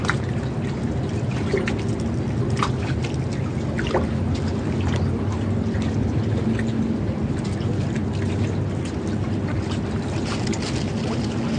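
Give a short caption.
Steady low rumble of a boat engine running on the water, with a faint constant hum. Scattered small clicks of fishing tackle being handled.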